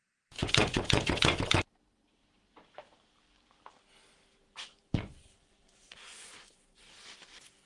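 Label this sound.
sand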